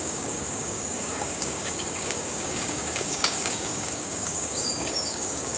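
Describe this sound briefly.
Steady high-pitched insect drone of cicadas or crickets in scrub jungle, with a few sharp snaps of twigs or brush and some short chirps.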